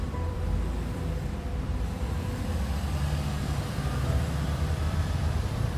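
City bus and car engines running in slow street traffic close by: a steady low rumble, with the bus's engine drone growing stronger about halfway through.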